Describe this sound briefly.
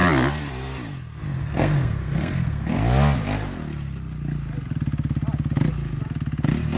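Off-road motorcycle engine revving up and down over and over as the throttle is opened and closed.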